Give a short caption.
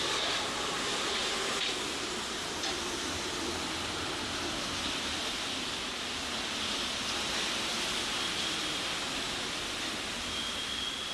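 Paris Métro MP73 rubber-tyred train running into the station and braking to a stop, a steady rumble that swells as it passes along the platform.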